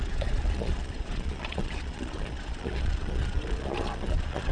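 Steady low rumble of a fishing boat at sea, with scattered small clicks and faint voices now and then.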